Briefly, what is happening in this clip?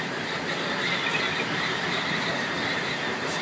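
Electric train running at speed, a steady rumble of wheels on rail heard from inside the front of the train, with scattered sharp clicks.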